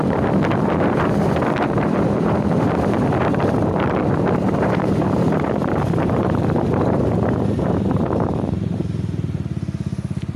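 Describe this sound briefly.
Yamaha NMAX V2 scooter's engine pulling away and riding at about 30 km/h, with rushing wind and road noise over the engine while moving.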